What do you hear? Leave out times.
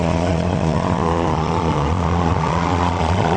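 Dodge Ram pickup's V8 running through open headers and stacks, heard from inside the cab. It revs up and falls back again and again.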